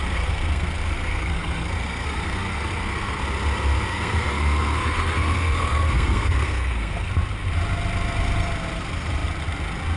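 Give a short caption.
Go-kart engine heard from the driver's seat, its pitch slowly rising and falling as the kart accelerates and lifts through the corners, over a steady low rumble.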